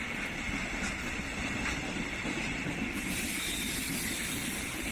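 Container freight wagons rolling past on the rails: a steady rumble of wheels on track with a few faint clicks.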